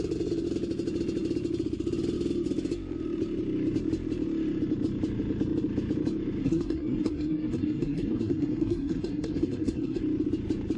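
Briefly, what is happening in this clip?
Maico 700's big single-cylinder two-stroke engine running at low, fairly steady revs as the dirt bike is ridden slowly along singletrack, with a couple of brief dips in the throttle.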